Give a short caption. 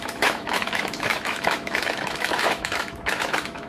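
Foil-lined plastic snack wrappers crinkling and tearing as they are pulled open by hand, in irregular bursts of crackling.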